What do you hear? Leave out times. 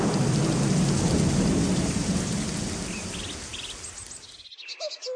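Thunderstorm.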